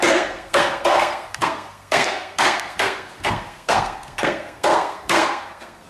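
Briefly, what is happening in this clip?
A large ceramic vase struck by hand like a drum.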